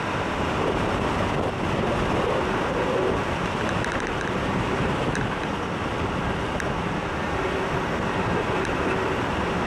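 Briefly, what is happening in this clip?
Four-wheel drive driving over soft beach sand: a steady mix of engine and tyre noise, with scattered light clicks and rattles.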